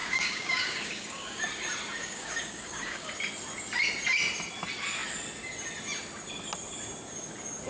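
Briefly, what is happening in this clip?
Several birds calling and chirping in a tropical forest canopy.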